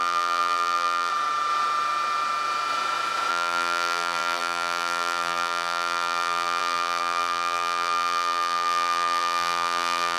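Steady machine whine and rush from a powered-up MH-60 Jayhawk helicopter in the cockpit, a strong high tone held over a hiss.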